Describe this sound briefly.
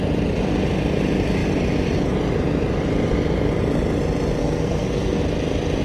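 Engine-driven water pump running with a steady, even hum of several tones.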